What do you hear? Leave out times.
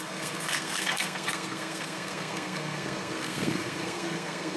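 Flat metal bars clinking and clicking as they are handled and set down on a plywood board, with sheet rustle, over a steady low hum.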